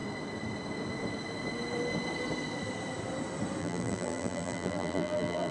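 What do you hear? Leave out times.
Southern Class 377 Electrostar electric multiple unit accelerating past, growing louder, with wheel-and-rail rumble under its electric traction whine.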